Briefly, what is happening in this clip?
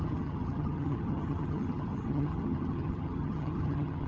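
Cabin noise inside an Airbus A220-100 taxiing after landing: a steady rumble from the Pratt & Whitney PW1500G geared turbofans at taxi power and the aircraft rolling.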